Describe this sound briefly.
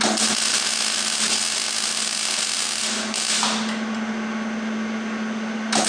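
A hand grinder cutting steel.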